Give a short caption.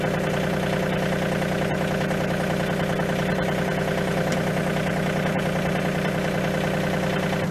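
A John Deere 2032R compact tractor's three-cylinder diesel engine starting with a sharp catch, idling steadily at a constant pitch.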